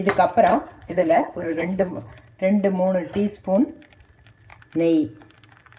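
A metal slotted spatula scraping and clinking against a pressure-cooker pan while stirring thick carrot halwa, heard as short scrapes and clicks between spoken phrases.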